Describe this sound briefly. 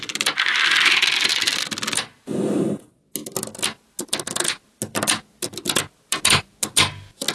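Small magnetic balls clicking and snapping together as they are set into rows and blocks by hand, in quick irregular ticks.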